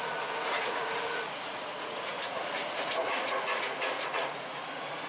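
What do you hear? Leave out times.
Fendt 724 Vario tractor working a maize silage clamp with a buckrake.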